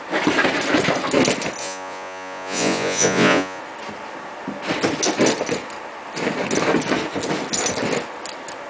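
Five-week-old basenji puppies play-fighting on a blanket-covered bed: four bursts of scuffling and tumbling with small puppy whimpers, with quieter gaps between.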